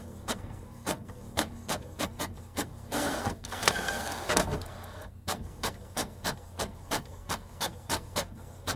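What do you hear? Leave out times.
Printer running.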